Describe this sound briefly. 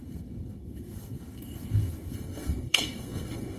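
Root hook scratching and raking through a tree's bare root ball, over a steady low wind rumble on the microphone.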